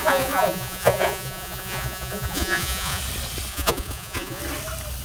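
Sliced bamboo shoots and fried catfish being stirred in a metal wok with a metal utensil: a steady sizzle of frying, with scrapes and a few sharp knocks of the utensil against the pan.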